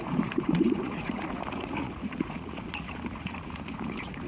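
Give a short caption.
Muffled underwater sound of bubbling and gurgling water, with scattered sharp clicks throughout.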